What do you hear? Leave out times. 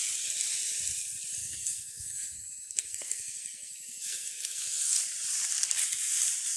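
Dry cut wheat straw rustling and crackling as armfuls of stalks are grabbed and gathered into bundles by hand: a continuous, crisp, high-pitched rustle made of many small crackles.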